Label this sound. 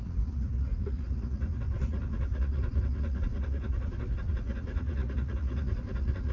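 dog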